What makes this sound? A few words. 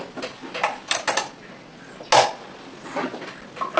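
sewing machine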